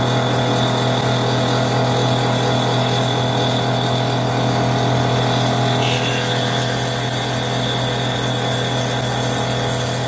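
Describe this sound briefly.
CNC wood lathe turning a wooden baseball bat with a spinning circular saw blade as its cutter: the lathe spindle and blade motor run steadily while the blade cuts wood along the bat.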